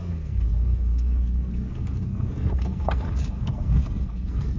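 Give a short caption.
Four-wheel-drive vehicle crawling over a rough dirt track, its engine and tyres making a steady low rumble heard from inside the cabin, with scattered sharp clicks and knocks.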